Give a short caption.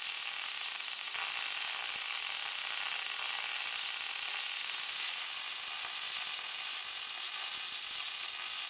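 MIG welder arc crackling and sizzling steadily as .035 wire is run into thick steel plate.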